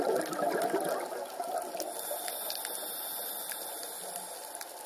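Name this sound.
air bubbles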